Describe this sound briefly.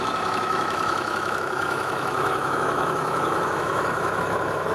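Eicher tractor's diesel engine running steadily under load while driving a rear-mounted rotavator through the soil, with a faint steady whine over the engine.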